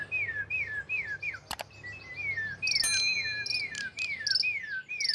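Caged songbird singing a run of repeated down-slurred whistles, about two to three a second, with higher, shriller notes joining about two and a half seconds in. There is a sharp click about one and a half seconds in.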